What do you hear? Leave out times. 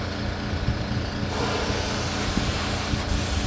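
Paint spray gun hissing as it sprays a coat.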